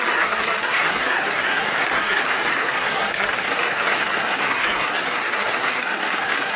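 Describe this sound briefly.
Large audience applauding steadily: dense, even clapping that neither builds nor dies away.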